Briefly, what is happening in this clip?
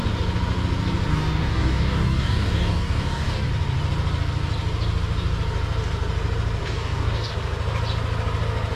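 Yamaha Aerox 155 scooter's 155cc liquid-cooled, fuel-injected single-cylinder engine idling steadily, with a few light clicks over it.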